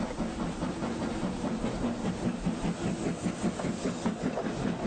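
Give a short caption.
Industrial tank steam locomotive working past with a train of coal hopper wagons: its exhaust beats in a steady rhythm, growing louder as it approaches, with steam hiss and the wagons rolling and clanking over the rail joints.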